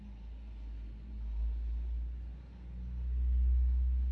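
Toy train running on a plastic track loop: a deep rumble that swells about one and a half seconds in and again, louder, near the end as the train comes round.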